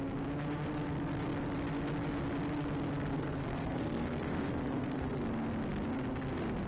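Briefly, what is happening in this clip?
Motor and propeller of an FPV model aircraft heard through its onboard camera.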